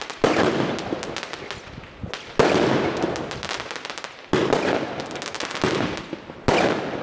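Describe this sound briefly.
Witte Vuurwerk 'Spring Fairyland' firework going off shot after shot.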